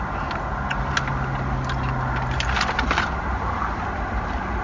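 Steady low hum inside a parked vehicle's cabin, with a few small clicks and rustles of fast-food packaging and a dipping-sauce cup being handled while eating.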